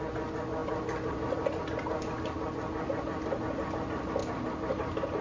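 Rice cake extruding machine running with a steady hum as it pushes out strands of garaetteok, with scattered sharp clicks from scissors snipping the strands.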